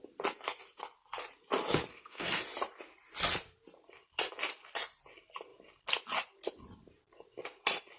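A person chewing a mouthful of kebab sandwich in flatbread: irregular crunching and mouth noises, about two a second.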